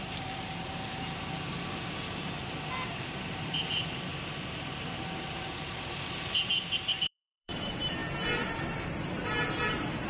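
Steady city traffic noise with car horns tooting, a quick run of short toots about six and a half seconds in. The sound drops out for a moment at a cut and resumes with traffic noise and more scattered horn-like bursts.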